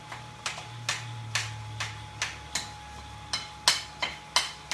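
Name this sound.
spoon and bowl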